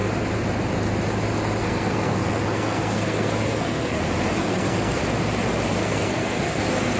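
Muddy floodwater rushing down a roadside ditch: a steady rushing noise, with a low steady hum underneath.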